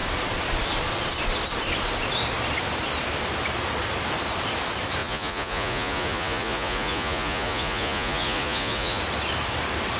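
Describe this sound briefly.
Outdoor nature ambience.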